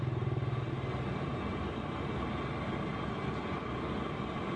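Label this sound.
motor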